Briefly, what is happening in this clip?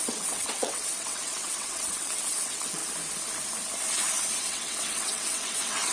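Pieces of duck cooking in their own juices in a kazan: a steady bubbling sizzle, with a wooden spatula stirring through the meat.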